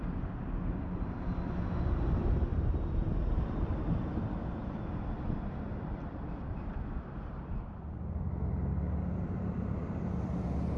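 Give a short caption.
Road traffic passing.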